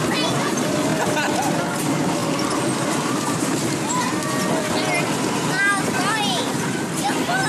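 A children's amusement ride running with a steady rumble, with young children's excited shouts and squeals over it, the loudest a high squeal about five seconds in.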